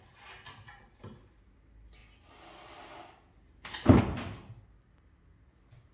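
A single heavy wooden thud as a Savannah cat lands on top of a wooden cabinet, trailing off over about half a second, with a softer rustle a second before it.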